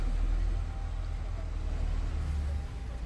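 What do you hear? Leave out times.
Diesel engine of a FAW JH6 truck running with a steady low rumble, heard from inside the cab as the truck crawls forward in a traffic jam.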